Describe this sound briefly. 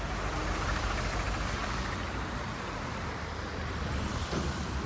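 Road traffic noise.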